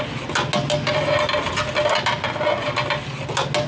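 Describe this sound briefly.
Long metal ladle scraping and knocking against a large steel pot as onions frying in ghee are stirred, with irregular clicks and scrapes over a steady hum.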